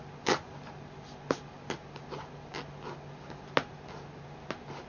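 An American Shorthair cat's claws scratching and picking at a quilted mattress cover: a string of short, irregular scratchy clicks, about one or two a second.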